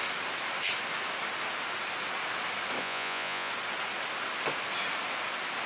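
Steady hiss of rain falling on the shop, with one sharp click about a second in.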